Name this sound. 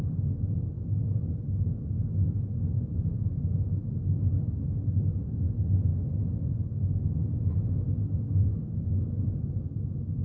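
room tone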